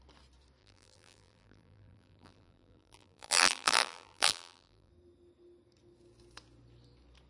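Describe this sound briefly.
Clear plastic wrap crackling and crinkling in short, sharp spurts as it is handled and pressed around a kraft paper envelope, some in quick runs of two or three.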